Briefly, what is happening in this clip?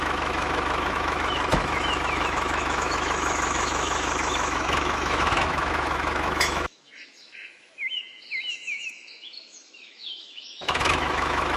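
Tractor engine running steadily.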